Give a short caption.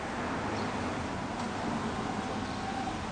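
Motor-vehicle engine and traffic noise: a steady hum that grows slowly louder.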